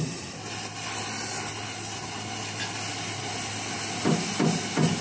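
Oxy-fuel cutting torch hissing steadily as its flame cuts through a steel plate, over a constant low hum. A few short low thumps close together near the end.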